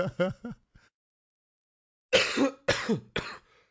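A man laughing in a few short bursts, then a louder run of coughing laughs about two seconds in.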